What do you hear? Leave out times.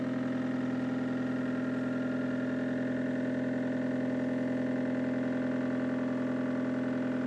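Stepper motors of a hobby CNC router driving the Z axis down to zero, a steady whine that starts suddenly.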